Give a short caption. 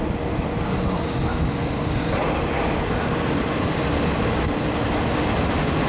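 Diesel railcar train pulling slowly into a station platform: its engines running and wheels rolling, getting louder as the cars draw alongside.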